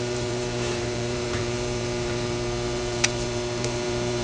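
Steady electrical mains hum, a low even buzz, with one faint click about three seconds in.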